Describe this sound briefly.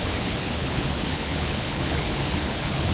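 Steady rushing water of a waterfall: an even, unbroken wash of noise with no breaks.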